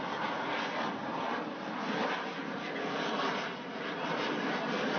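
Military jet flying past, its engine noise loud and steady throughout.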